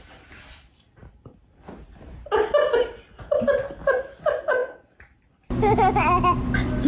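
High-pitched laughter: a run of about six short ha-ha pulses in the middle. Near the end a steady low hum with background room noise comes in.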